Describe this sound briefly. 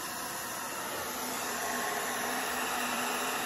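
Hair dryer running, blowing wet acrylic paint outward across a canvas for a bloom.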